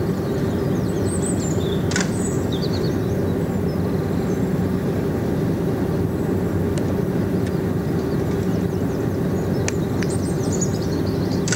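A Hastings diesel-electric multiple unit's English Electric diesel engine running with a steady low hum while the train stands at a platform. Birds chirp over it several times, and there are a few sharp clicks about one and a half seconds in, about nine and a half seconds in and near the end.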